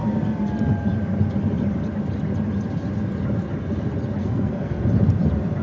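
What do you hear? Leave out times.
Road noise heard inside a car driving on a highway: a steady rumble of tyres and engine, with a faint whine that slowly falls in pitch.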